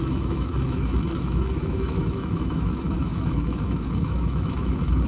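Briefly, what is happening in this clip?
1930s Silex vacuum siphon coffee maker brewing on its electric burner: water boiling in the lower glass bowl and bubbling up through the coffee in the upper bowl, a steady low rumble with scattered small ticks.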